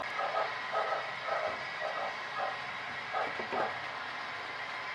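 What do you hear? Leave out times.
Model freight train rolling past.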